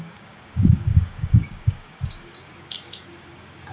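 Hands handling a small object at a table: a run of dull thumps for about a second, then a few light, sharp clicks.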